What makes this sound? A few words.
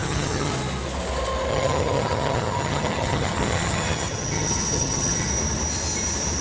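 train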